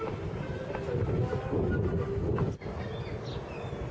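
Outdoor wind buffeting the microphone as an irregular low rumble, with faint voices in the background. The sound breaks off abruptly at an edit about three seconds in, and a steadier, quieter outdoor hiss follows.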